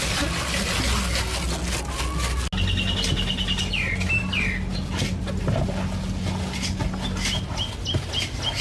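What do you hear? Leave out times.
Plastic-gloved hands kneading marinade into a whole raw chicken in a stainless steel bowl: wet squelching and crinkling of the glove, with a few sharp knocks against the bowl.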